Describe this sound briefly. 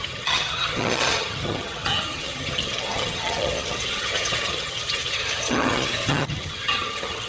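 Onions frying and sizzling in a stainless steel pot as a wooden spoon stirs and scrapes through them, with a few sharp knocks of the spoon against the pot.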